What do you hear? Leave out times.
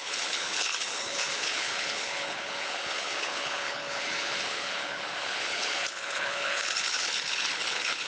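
1980s Command battery-operated mini vacuum cleaner running steadily, its small motor whining at a pitch that wavers a little. Its bristle brushes scrape over the wooden table as it picks up small bits of paper, with many little clicks.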